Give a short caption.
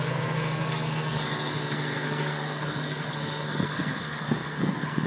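Tractor diesel engine running steadily under load as it tows a Carrier Turf CRT-425 cultivator across turf.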